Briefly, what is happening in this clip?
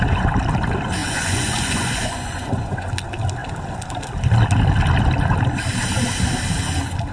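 A scuba diver breathing through a regulator in a slow, even cycle.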